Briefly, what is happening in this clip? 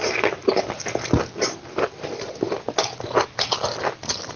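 Close-miked eating sounds of a man chewing and biting puri and spicy food: a quick, irregular stream of wet mouth smacks, clicks and crunches.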